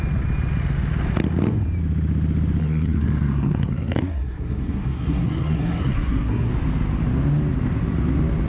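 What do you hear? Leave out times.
Kymco Xciting 250 maxi-scooter's single-cylinder engine running while riding in city traffic, its pitch rising and falling with the throttle.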